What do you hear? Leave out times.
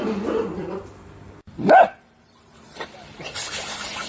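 Dachshund puppy barking.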